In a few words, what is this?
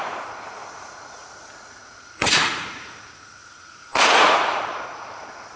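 Roman candle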